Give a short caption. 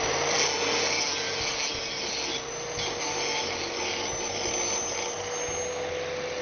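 Angle grinder rounding over the edges of thin 1/8-inch steel bracket pieces held in a vise: a steady motor whine with a gritty grinding rasp.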